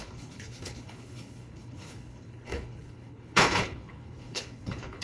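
Hot enamelled cast-iron Dutch oven handled with oven mitts and set down on a gas stove's grate: a few light knocks, then one loud clunk a little past halfway, and smaller knocks as the lid is handled.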